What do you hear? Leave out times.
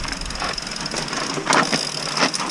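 Wind buffeting the microphone of a camera on a mountain bike descending dirt singletrack, with tyres crunching over dirt and rocks and sharp clicks and rattles from the bike over bumps.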